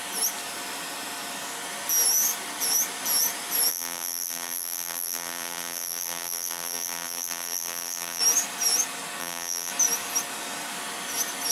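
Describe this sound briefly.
Electric nail drill running with a steady whine as its grinding bit files down a toenail thickened by fungal infection.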